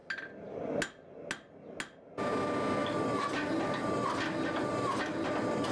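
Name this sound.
hammer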